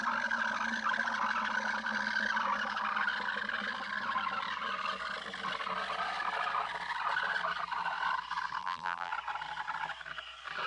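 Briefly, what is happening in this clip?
Steam wand of a Sboly steam espresso machine frothing milk in a ceramic mug.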